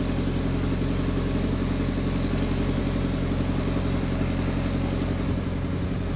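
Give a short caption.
A slowboat's engine running steadily while the boat is under way on the river, loud and unchanging.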